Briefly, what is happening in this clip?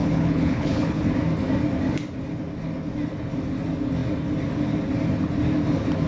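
Ford 347 stroker small-block V8 crate engine with a Holley carburetor running on an engine dyno.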